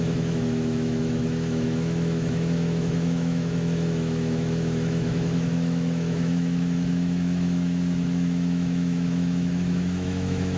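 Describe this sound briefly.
Honda CBR600RR inline-four engine running steadily a little above idle through a Yoshimura carbon-fibre slip-on exhaust, the bike in gear with its rear wheel spinning freely on a stand.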